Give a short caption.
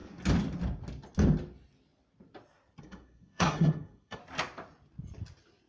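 Apartment door being handled, opened and shut: a run of clicks and knocks.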